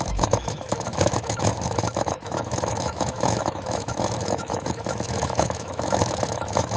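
Bicycle rolling over cobblestones: a continuous, rapid rattle of small knocks and vibration, picked up by a camera mounted on the bike.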